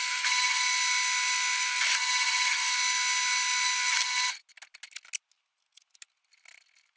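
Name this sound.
drill press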